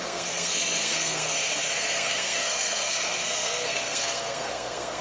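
Loud, steady hiss of pneumatic pit equipment during a race-car pit stop, starting about half a second in and cutting off sharply near the four-second mark. Under it runs the steady hum of the car and pit lane.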